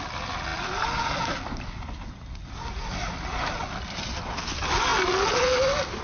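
Sur Ron X electric dirt bike's motor whining as it rides past, the pitch rising as it accelerates about five seconds in, when it is loudest, with tyre noise over the dirt.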